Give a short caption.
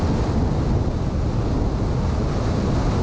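Loud, steady rush of wind buffeting the microphone of a camera mounted on a Piper Cherokee's stabilator.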